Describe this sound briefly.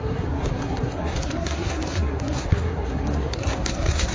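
Steady outdoor background noise: a low rumble with light scattered clicks, with no clear single source.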